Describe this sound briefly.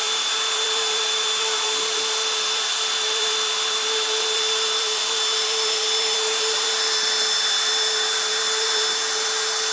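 Fireball V90 CNC machine's spindle running steadily while drilling a printed circuit board: a constant whine with a thin high tone over a hiss, without change in pitch or level.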